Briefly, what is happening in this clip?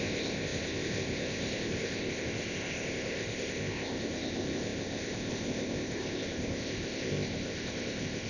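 Steady rush of water pouring through a dam, a loud even noise without pause.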